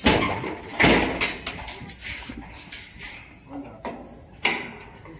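Knocks and scrapes of a gas range's sheet-metal panels being worked loose with a screwdriver, a few separate clanks with the loudest about a second in.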